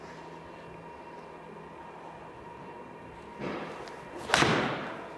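A PXG 0317 ST blade seven-iron swung through and striking a golf ball off a hitting mat, one sharp crack about three quarters of the way in, preceded by a short swish of the downswing. The strike is slightly off the toe yet sounds way better.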